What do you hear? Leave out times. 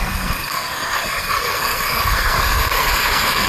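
Water pouring in a small falling stream out of a gap in a dry-stone wall and splashing onto the stones below, a steady rushing splash.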